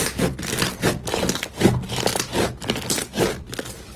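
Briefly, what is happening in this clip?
Hands squishing slime.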